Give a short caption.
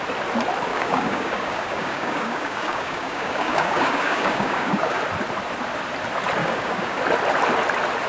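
Small waves on a nearly calm sea lapping faintly against shoreline rocks.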